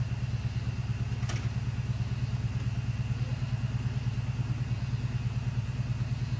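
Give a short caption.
Kawasaki Brute Force 750 ATV's V-twin engine running as the quad is ridden around, its engine speed rising and falling.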